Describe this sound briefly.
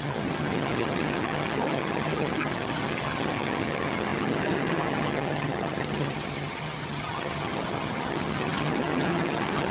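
Small sea waves washing onto the beach.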